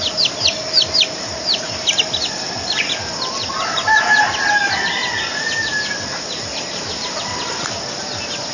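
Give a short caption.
Chickens pecking grain from an aluminium colander, their beaks ticking rapidly against the metal, with occasional clucks.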